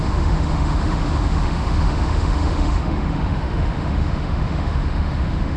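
A heavy engine running steadily at an even speed, a low rumble throughout.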